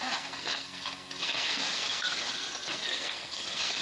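Dry fallen leaves and brush crunching and crackling in a dense, irregular run of small snaps as someone thrashes through forest undergrowth. It is busiest in the middle.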